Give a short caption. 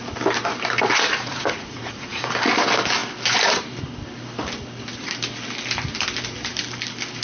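Packaging of a boxed baseball-card set being opened and handled.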